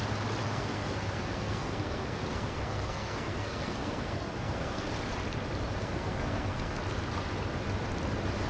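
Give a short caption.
A steady rush of water and wind.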